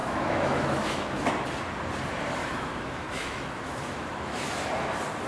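Large off-road tires rolling and scrubbing on a concrete floor as an engine-off rock crawler is pushed and steered by hand: a rough rumbling noise that swells and fades, with a couple of short knocks.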